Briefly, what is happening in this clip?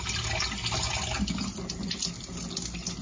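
Kitchen tap running into a stainless steel sink as water is flushed through a vintage fountain pen's section.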